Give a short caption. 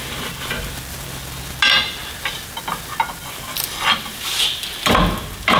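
Irregular hammer blows and metal clanks on a semi-trailer's brake drum, knocking it loose from the wheel hub.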